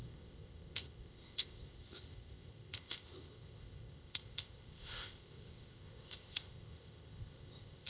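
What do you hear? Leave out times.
Sharp clicks from the Klarus E5 pocket flashlight's switch being pressed and released repeatedly, mostly in quick pairs.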